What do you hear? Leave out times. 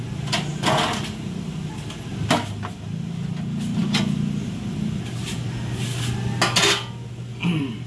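Cooked crabs being handled in a metal tray: shells clattering and knocking against the metal in scattered sharp knocks, over a steady low hum.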